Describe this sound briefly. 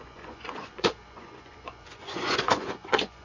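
Hard plastic housing of a single-serve coffee maker being handled and pressed back into place: scattered clicks and knocks.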